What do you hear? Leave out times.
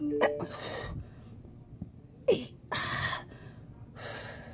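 A woman breathing hard and gasping from the strain of doing push-ups: four heavy breaths.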